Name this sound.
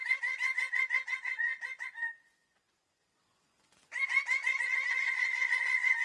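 bird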